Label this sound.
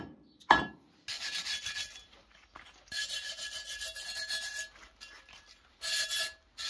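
hammer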